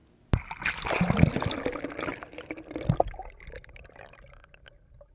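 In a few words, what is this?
water splash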